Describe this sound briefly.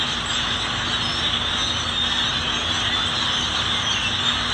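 Dense, steady chatter of a large flock of songbirds perched in bare treetops, countless calls blending into one continuous din.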